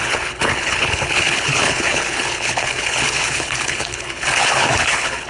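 Bubble wrap crinkling and rustling as it is pulled off a small device by hand, with scattered sharp crackles and a louder stretch about four and a half seconds in.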